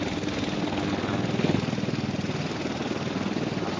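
UH-1Y Venom helicopter running on the ground with its four-bladed main rotor turning: a steady, rapid chop of the blades over the whine of its twin turboshaft engines.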